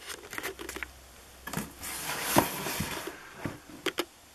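A cardboard fireworks selection box being handled: rustling and scraping of cardboard and packaging, with several short knocks. The loudest knock comes about two and a half seconds in.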